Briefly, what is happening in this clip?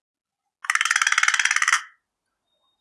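American crow calling.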